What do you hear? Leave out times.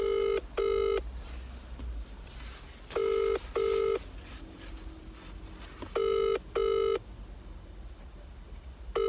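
Phone ringing tone played through a smartphone's loudspeaker on speakerphone.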